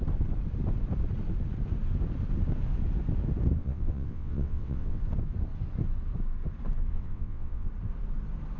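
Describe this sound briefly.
Inside the cabin of a Hyundai HB20 with a 1.0 three-cylinder engine at highway speed: steady deep road and wind noise.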